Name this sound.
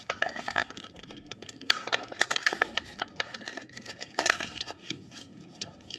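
blister pack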